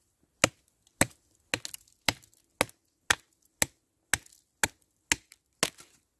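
A large Sami knife chopping into a dead branch: about a dozen sharp blows of blade on wood, evenly paced at roughly two a second, stopping about five and a half seconds in.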